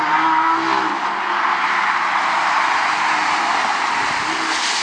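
Race car running at speed on the circuit, its engine note clear in the first second or so, then a steady rush of engine and tyre noise.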